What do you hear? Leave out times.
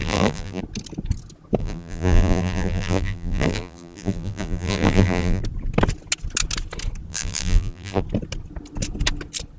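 Xbox Elite Series 2 controller parts being handled and fitted together on a bench: irregular clicks, taps and small plastic-and-metal clatter.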